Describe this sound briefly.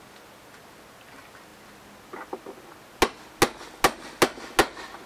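Hammer blows driving a rod through a tight press-fit hole. A few strikes come first.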